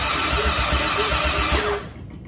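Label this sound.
car engine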